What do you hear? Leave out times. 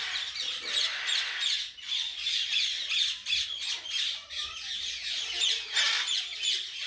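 Common myna giving a continuous run of harsh, rapid squawks and chatter, with a few short, lower notes mixed in.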